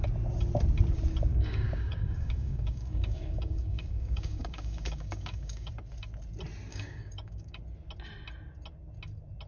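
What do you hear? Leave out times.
Freight train rolling slowly past, heard from inside a car: a low rumble with scattered clicks and clanks of wheels and cars.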